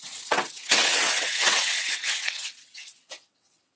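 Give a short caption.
Packaging and boxed accessories being handled and shifted on a glass tabletop.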